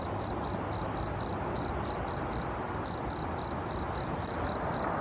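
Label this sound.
cricket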